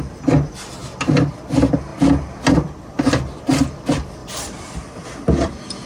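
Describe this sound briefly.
Roll-chart thumbwheel on a Precision Tube Master Series 10-12 tube tester being turned by hand in repeated strokes.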